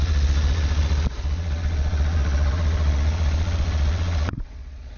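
Kawasaki Ninja sport bike's engine idling steadily, with a brief dip about a second in and a muffled, quieter stretch near the end.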